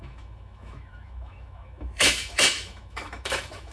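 Gas-blowback airsoft Glock 17 Gen 4 pistol running on green gas, fired twice in quick succession, two sharp pops about half a second apart, followed by a few faint clicks.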